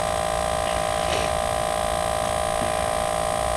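Steady electrical hum: several constant tones held over an even hiss, with no change in level.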